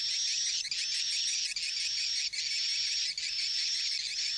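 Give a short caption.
Swiftlets chirping: a dense, continuous high twittering of many calls.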